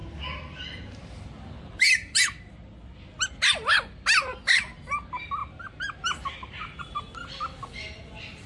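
Toy Pomeranian puppies yapping: two sharp, high-pitched yaps, then four more in quick succession, followed by a quicker run of fainter, short high-pitched calls.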